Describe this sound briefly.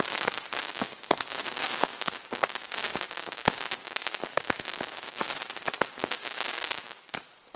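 Nico firework fountains spraying sparks with a steady hiss, amid many sharp cracks and pops.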